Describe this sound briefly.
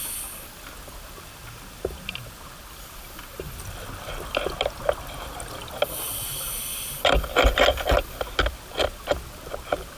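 Tiger shark biting an underwater camera housing.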